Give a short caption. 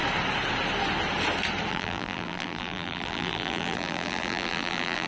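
Farm tractor's diesel engine running steadily as it tows a loaded trailer along the road, with road noise.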